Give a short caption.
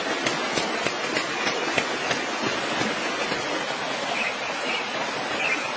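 Steady rushing of a fast forest stream.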